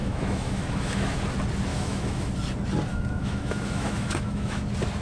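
Outdoor ambience on a sailboat: a steady haze of wind and water noise with a low steady hum underneath, and one sharp click about four seconds in.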